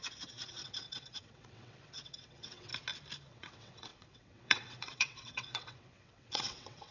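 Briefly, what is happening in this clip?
Small hand trowel scooping and scraping gritty potting soil mixed with perlite and pumice into a glazed ceramic pot, the blade clinking against the pot.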